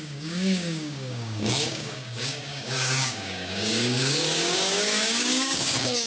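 Rally car engine passing through a bend. The revs drop as it slows for the corner, stay low through it, then climb as it accelerates away, with a brief gear change about five and a half seconds in and a few sharp cracks along the way.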